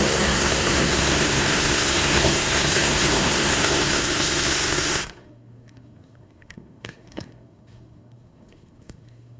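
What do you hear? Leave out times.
Powered ratchet on a 14 mm socket unscrewing the rear wheel bearing's mounting bolts from the knuckle.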